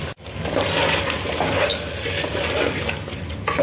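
Wooden spoon stirring soaked basmati rice into chicken masala in a metal pot: scraping with scattered light clinks against the pot. The sound drops out completely for a moment about half a second in.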